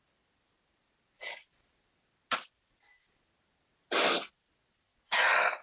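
A woman breathing out hard twice, about three and a half and five seconds in, out of breath after a flat-out sprint drill; a faint breath and a short sharp intake come before them.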